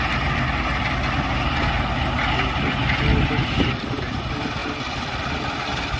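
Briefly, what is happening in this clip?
Stone crusher machine running: a steady, dense mechanical noise of rock being crushed, with a low engine hum underneath.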